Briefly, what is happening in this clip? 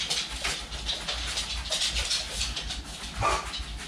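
A dog searching around a room with a wooden floor.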